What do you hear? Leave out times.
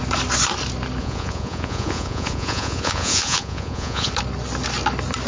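Handling noise from a camera tripod being picked up and set up: scattered clicks, knocks and scrapes.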